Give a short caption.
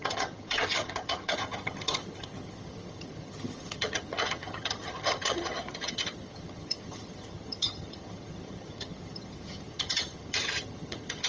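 Irregular clicks and small metallic clinks of a hand tool turning screws and a steel wall bracket being fitted against an aluminium screen-frame profile, coming in short clusters with pauses between.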